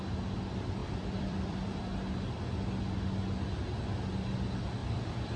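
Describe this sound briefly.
Steady low hum of the Hoover Dam powerhouse's running hydroelectric generators, over a broad, even rushing drone of the machine hall.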